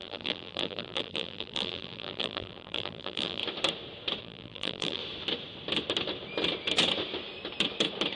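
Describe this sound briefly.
Fireworks going off all over a town at New Year.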